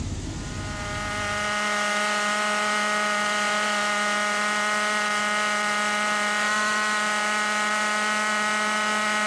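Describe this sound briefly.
Diesel freight locomotive approaching with a steady rumble.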